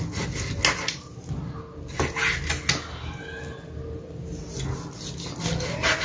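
Kitchen knife slicing raw lean pork leg on a wooden cutting board: a few faint sawing strokes of the blade through the meat and onto the wood, at uneven intervals.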